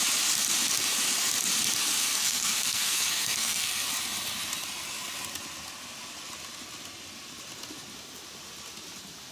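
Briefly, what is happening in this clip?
KATO N-gauge D51 498 steam locomotive model pulling passenger coaches, running on the track.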